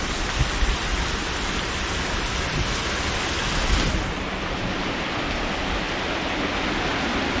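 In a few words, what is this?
flowing water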